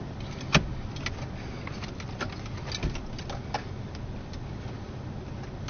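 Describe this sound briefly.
Light plastic clicks and taps as a chain of cable ties is pushed down through the opening behind a car's dashboard.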